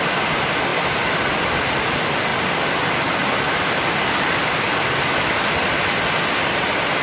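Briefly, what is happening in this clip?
Heavy rain pouring down in a steady, dense hiss that stays even throughout.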